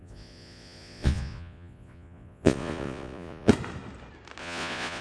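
Fireworks going off. A high whistle is cut by a deep boom about a second in, then two sharp bangs about a second apart ring out with echo, and dense crackling comes near the end.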